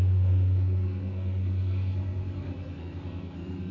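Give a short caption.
Petrol plate compactor running, with a steady low engine hum and a pulsing vibration.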